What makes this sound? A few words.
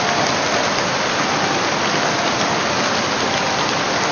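bus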